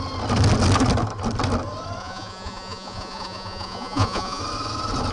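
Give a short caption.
Small vehicle driving along a concrete floor, its motor whining and rising and falling in pitch as it speeds up and slows down.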